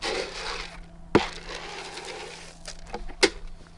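Rummaging inside a plastic barrel of dry feed: rustling of the feed with several sharp knocks against the barrel, the loudest about one and a half seconds in and again near the end.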